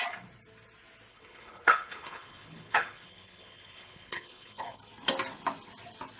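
Whole garam masala spices tipped into hot oil in a pressure cooker, then a steel ladle stirring them, clinking sharply against the cooker's sides several times over a light sizzle.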